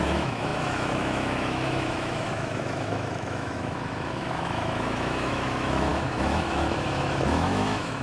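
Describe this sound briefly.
Yamaha Raptor 700R sport ATV's single-cylinder four-stroke engine running under way, revving up and down with the throttle so its pitch rises and falls repeatedly over a steady rushing noise.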